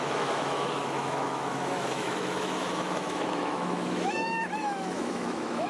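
Outboard motors of several bass boats running at high speed as the boats race past, with the rushing hiss of their spray and wakes. Two short, high whoops come about halfway through, and the motor noise fades near the end.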